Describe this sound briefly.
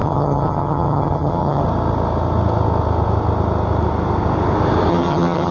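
Steady engine and road rumble of a vehicle driving along a paved road.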